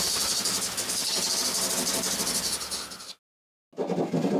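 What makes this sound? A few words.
pencil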